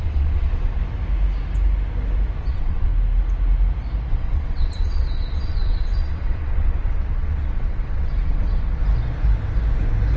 all the mornings of the ... - jun 12 2013 wednesday 06:19
Maribor, Slovenia